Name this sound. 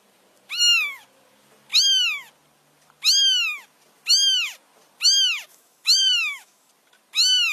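cat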